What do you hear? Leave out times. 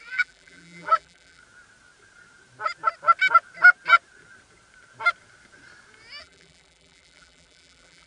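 Geese honking and clucking at irregular intervals, singly and in quick runs of several, some calls sliding upward into the honk.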